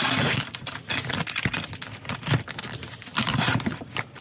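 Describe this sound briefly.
Banknotes and plastic cash-envelope sleeves rustling and crinkling in irregular bursts as they are handled, with a few light taps from a binder.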